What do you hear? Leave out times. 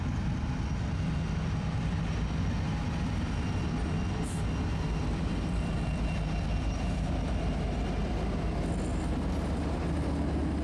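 Union Pacific diesel locomotives, led by a Tier 4 EMD SD70ACe, pass close by under power with a loud, deep engine drone.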